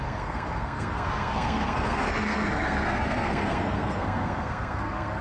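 A motor vehicle passing by: its noise swells to a peak about three seconds in and then fades, over a steady low traffic rumble.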